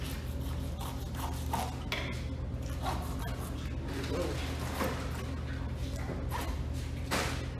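A serrated knife cutting through a red drum fillet and scraping on the plastic cutting board in short, irregular strokes, over a steady low background hum.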